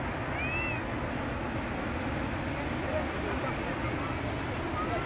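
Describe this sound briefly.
Floodwater rushing down the spillway of the Srisailam dam through ten crest gates raised ten feet to release a heavy flood.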